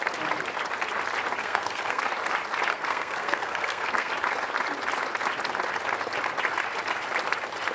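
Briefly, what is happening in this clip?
Audience applauding.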